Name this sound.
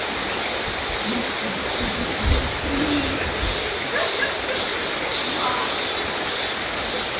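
cicada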